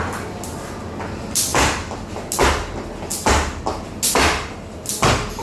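Jump rope skipping on a tiled floor: the rope slaps the tiles and shoes land in paired knocks, about one jump a second, starting a little under one and a half seconds in.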